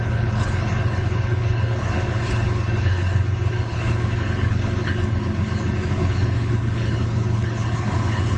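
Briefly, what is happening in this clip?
Diesel freight locomotive passing close by with its engine running and horn sounding.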